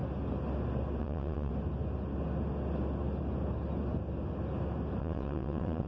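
Steady road and engine noise heard inside a car cruising on a paved highway, mostly a deep, even rumble.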